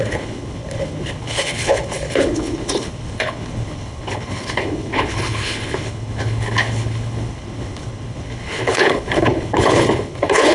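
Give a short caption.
Gloved hands handling a plastic O-gauge model train wagon: scattered light clicks and short rubbing sounds as it is turned over.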